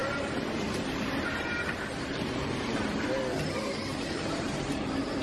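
Electric bumper cars driving around the ride floor, making a steady, dense noise, with short shouts and voices over it now and then.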